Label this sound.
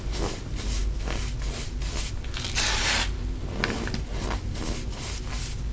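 cornstarch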